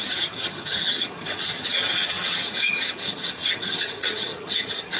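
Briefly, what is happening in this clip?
Corded electric drill spinning up with a rising whine.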